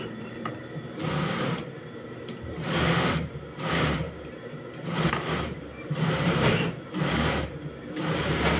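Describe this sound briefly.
JUKI industrial sewing machine stitching in about a dozen short runs, starting and stopping as the fabric is fed through, with a steady motor hum in between.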